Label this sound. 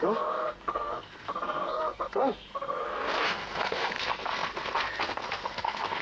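horse hooves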